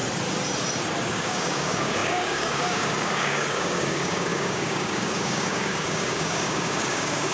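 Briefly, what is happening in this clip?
Street traffic noise dominated by motor scooters running past, a steady, unbroken wash of engine and road noise.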